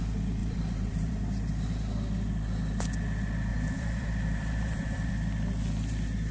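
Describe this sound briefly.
Excavator's diesel engine running steadily at a distance, a constant low hum.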